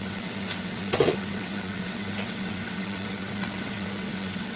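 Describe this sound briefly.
Steady low mechanical hum of a running kitchen appliance, with a few scattered clinks of pans and lids on a gas stove.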